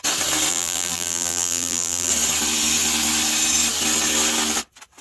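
Hand-held pneumatic tool run against a steel differential cover to clean it off. It starts suddenly, runs at one steady speed with a high hiss for about four and a half seconds, then cuts off sharply.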